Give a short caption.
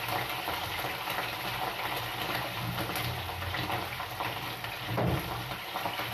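Meat frying in oil in a frying pan, a steady sizzle with small pops.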